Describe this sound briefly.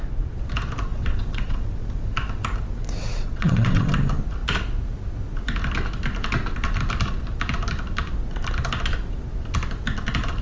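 Typing on a computer keyboard.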